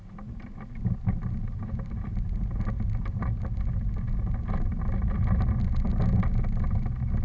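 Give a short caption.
Steady low rumble of travel noise from a camera moving along a street.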